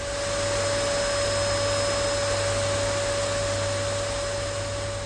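Robot vacuum's motor running with a steady whine over a hiss of air. It swells over the first second and slowly fades toward the end.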